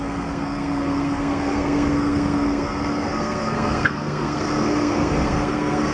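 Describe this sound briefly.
Forklift engine running under load as it hauls a railcar along the factory tracks.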